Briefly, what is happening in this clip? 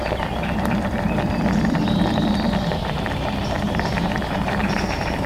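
Birds chirping and calling now and then over a steady outdoor background.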